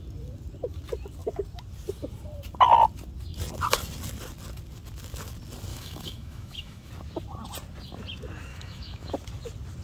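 Chickens clucking, with one loud cluck about two and a half seconds in and another about a second later, and softer short calls in between.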